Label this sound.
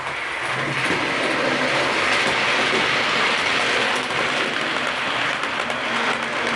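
model train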